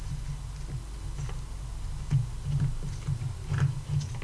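A few faint, scattered clicks and taps as a small loose part is tried for fit against the metal body of a diecast toy car, over a steady low hum.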